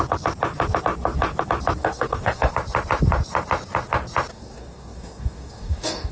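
Chef's knife rapidly slicing smoked pork belly on a wooden cutting board, each stroke knocking on the board, about six strokes a second. The slicing stops about four seconds in, and one faint knock follows near the end.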